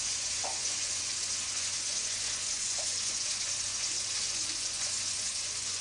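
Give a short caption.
Salmon fillet frying skin-down in a hot nonstick pan, a steady, even sizzle.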